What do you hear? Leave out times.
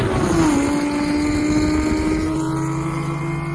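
Car engines heard from inside the tuned MK7 GTI, with a V8 car running alongside: a steady cruising note.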